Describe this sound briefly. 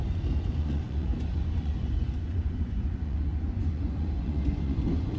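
Cars of a Union Pacific manifest freight train rolling past.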